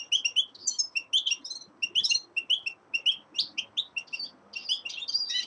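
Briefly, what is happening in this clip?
European goldfinch of the black-headed form singing in a cage: long runs of rapid, high twittering notes broken by short pauses.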